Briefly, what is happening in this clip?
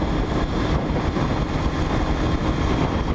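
Sport motorcycle engine running at a steady cruise, its note drifting slightly up and down, under a constant rush of wind and road noise.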